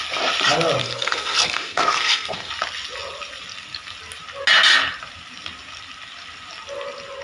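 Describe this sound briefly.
Sliced onions and green chillies frying in oil in a kadhai, sizzling while a spatula scrapes and stirs them against the pan.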